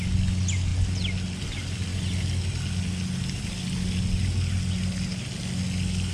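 A steady low mechanical hum, with a second higher hum band fading in and out, under short high chirps that fall in pitch, about one or two a second.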